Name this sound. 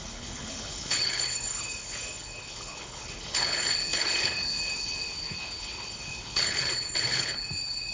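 telephone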